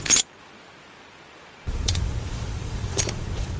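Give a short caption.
Steel double long spring foothold trap clinking and clicking as its springs are pressed down and the jaws open, a handful of sharp separate metal clicks.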